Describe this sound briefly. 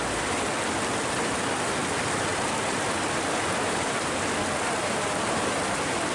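Heavy downpour: a steady, even hiss of pouring rain and floodwater running over the road.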